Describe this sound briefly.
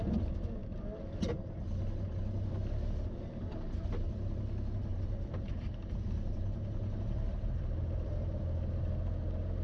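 Engine of a 1930 Series 61 car running as it is driven, a steady low drone that swells and eases, with a few sharp clicks or knocks.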